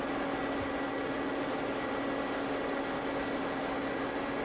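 Steady hum and fan-like noise from a Mazak CNC lathe standing powered up at idle, with a low steady tone and a fainter high one running through it, unchanging throughout.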